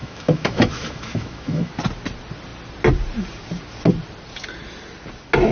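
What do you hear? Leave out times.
Irregular knocks, taps and clatter of a bent metal curtain rod being handled and fitted against a van's ceiling and fittings.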